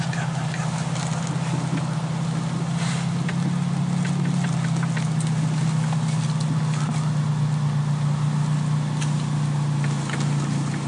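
A steady low mechanical hum, like a motor running, with a few faint clicks over it.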